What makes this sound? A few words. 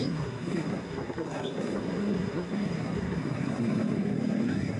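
motor scooter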